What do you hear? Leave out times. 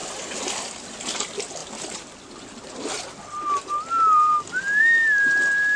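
Water trickling and lapping among rocks, with a few small splashes.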